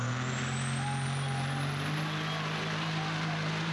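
Light pro pulling semi truck's diesel engine running hard under full load while dragging a pulling sled, with a high whine that rises in pitch over the first couple of seconds and then holds. The engine note steps up about halfway through.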